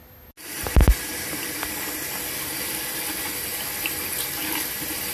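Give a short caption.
A thin stream of water runs from a bathroom sink faucet into the basin and drain strainer, a steady splashing trickle.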